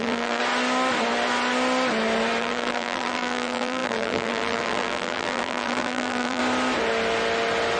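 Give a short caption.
Indy NXT car's turbocharged four-cylinder engine at racing speed, heard from the cockpit.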